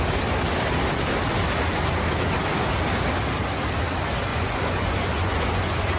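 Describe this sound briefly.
Steady rainfall: an even hiss of many drops, with a low rumble underneath.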